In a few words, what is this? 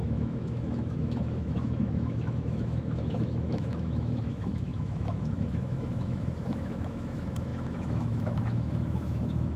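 boat motor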